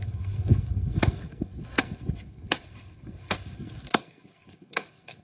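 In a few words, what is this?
knife chopping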